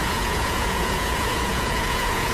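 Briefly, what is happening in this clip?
Space-ambience audio track: a steady, loud rushing noise with a high whistling tone that climbs slowly in pitch.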